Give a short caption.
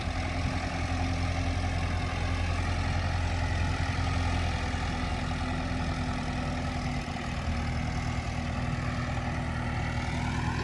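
Diesel farm tractor engine running steadily.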